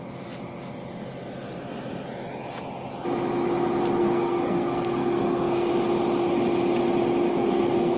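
A combine's engine running steadily. About three seconds in it steps up sharply to a louder, steady drone with a strong whine.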